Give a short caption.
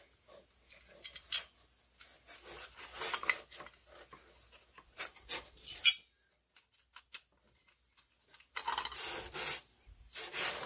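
Steel mounting plate of a new furnace draft inducer motor being handled and shifted against a concrete floor: on-and-off metal scraping and rubbing with scattered light clinks. A sharp metallic clink late on is the loudest sound.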